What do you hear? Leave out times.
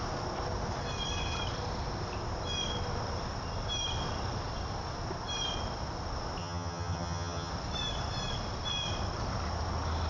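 Outdoor insect and bird ambience: a steady high insect drone.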